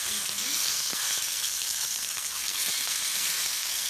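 Whole climbing perch (koi fish) frying in hot oil in a pan: a steady, loud sizzle. A few light knocks sound as the fish are turned over once the first side has browned.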